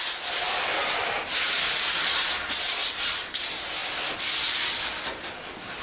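Piano accordion's bellows pushing air through without sounding a note, a breathy rushing hiss that comes in gusts of about half a second to a second and fades near the end.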